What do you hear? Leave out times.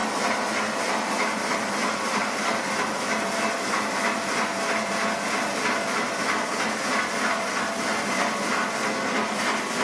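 Micro-spray cooling rig hissing steadily as it sprays onto a large steel cylinder that is giving off steam, with a fast, even pulsing running through the hiss.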